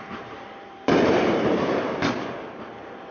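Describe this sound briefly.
A consumer fireworks cake, the 10-shot Purple Lightning repeater, firing three shots.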